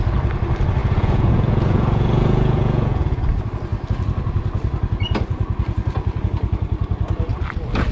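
Motorcycle engine running, growing louder to about two seconds in and then easing off, with a sharp click about five seconds in.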